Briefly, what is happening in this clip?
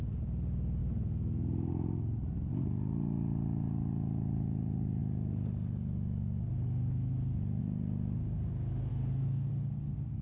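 Motorcycle engine running under way, its pitch shifting up and down with throttle and gear changes.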